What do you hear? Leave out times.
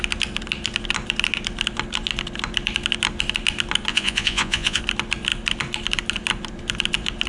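Fast, continuous typing on a mechanical keyboard: a Geonworks Frog with an aluminum plate and lubed 43 Studio Opblack linear switches under CRP R4 keycaps, giving a dense run of keystroke clicks and clacks.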